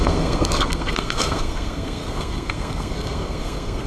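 Handling noise: a short cluster of sharp clicks and knocks about a second in, over a steady low rumble.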